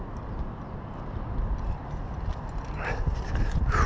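Climbing shoes tapping and scuffing against the granite while the climber is lowered on the rope, over a steady low rumble of wind on the microphone. A short breath or vocal sound comes near the end.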